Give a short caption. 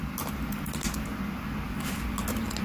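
Bosc monitor crunching the shell of a giant African land snail in its jaws.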